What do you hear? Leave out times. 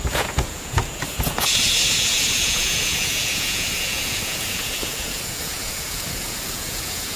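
A thin steady high insect drone with scattered small clicks and knocks.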